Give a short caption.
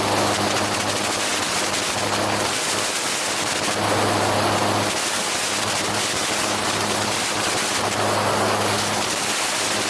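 Gyroplane engine and pusher propeller running steadily in cruise flight.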